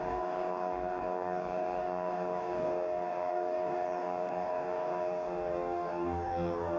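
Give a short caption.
Homemade coaxial helicopter's drive and rotors running with a steady pitched hum.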